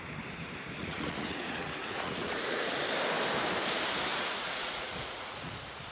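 Wind buffeting the microphone, under a broad rushing noise that swells to its loudest about halfway through and then fades.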